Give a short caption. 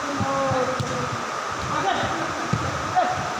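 Indistinct shouts and calls of futsal players over a steady noisy hiss of the covered hall, with a couple of sharp knocks of the ball being kicked.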